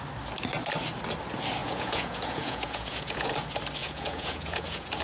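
Sharp, irregular metallic clicks and clinks from a wrench and the chrome-capped wheel nuts at a car's front wheel as the nuts are worked loose and off the studs.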